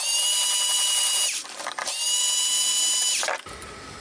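Cordless power screwdriver motor whining in two runs of about a second and a half each, at a steady pitch that drops as the motor stops, with a few clicks between the runs, as it backs out module cover screws.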